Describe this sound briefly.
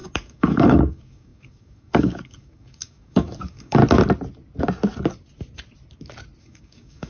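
Handmade toy bug figures being knocked together and bumped on a tabletop: irregular clusters of dull thunks and quick taps, with short pauses between the bouts.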